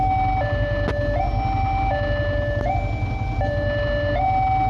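Railway level-crossing warning siren sounding a two-tone hi-lo wail, switching between a higher and a lower note about every three quarters of a second, to warn that a train is coming and the barriers are down. A low, steady engine rumble runs beneath it, and there are two sharp clicks, about one and three seconds in.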